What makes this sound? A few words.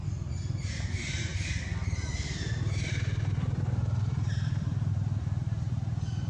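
vehicle engine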